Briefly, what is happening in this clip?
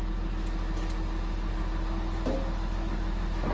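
2003 Porsche Boxster's flat-six engine idling steadily and smoothly just after being reinstalled, with a few short clicks or knocks.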